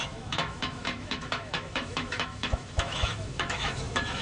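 Katakat cooking: metal spatulas chopping and striking the flat iron griddle in an uneven clatter of about four strikes a second, with goat brain and kidney sizzling in butter masala beneath. This is the clatter the dish is named for.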